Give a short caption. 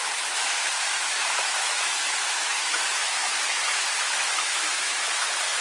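Small rocky stream running over boulders and through little cascades: a steady, even rush of water.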